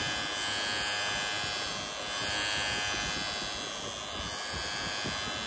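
Battery body groomer (electric body trimmer) running with a steady hum as its blade is run over forearm hair, with rubbing noise from the trimmer working close to the microphone.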